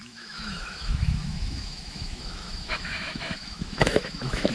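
Insects chirring in a steady high trill, over a low rumble and several sharp knocks in the second half.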